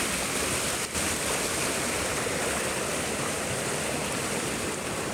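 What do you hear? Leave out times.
Mountain river rapids rushing over and between boulders.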